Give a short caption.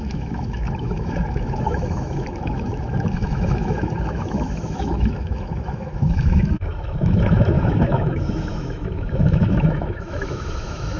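Scuba breathing recorded underwater.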